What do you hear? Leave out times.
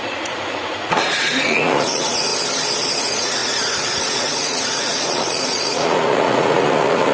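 Manual lathe running with a brass banjo bolt spinning in the chuck, and a hand file scraping against its freshly cut threads.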